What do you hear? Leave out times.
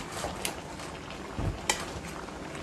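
Metal ladle clinking and scraping against a steel pot as a seafood boil with mung bean sprouts is stirred.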